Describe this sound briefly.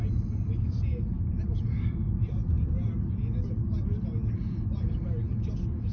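Steady low rumble of road and engine noise inside a moving taxi's cabin.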